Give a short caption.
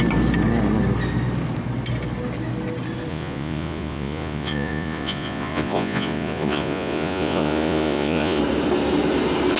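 Steel pry bar and tools clinking against the engine as it is levered up to make room for a new timing belt.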